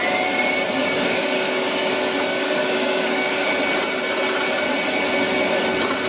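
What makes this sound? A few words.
wood lathe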